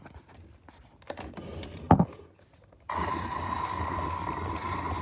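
A few handling clicks, and a sharp click about two seconds in. About three seconds in, a battery-powered toy truck's small electric motor and gears start suddenly and run steadily with an even whine.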